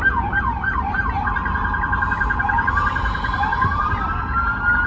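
Emergency vehicle siren: quick rising yelps about three a second, changing about one and a half seconds in to a rapid warble with slower rising wails over it. A steady low traffic rumble lies underneath.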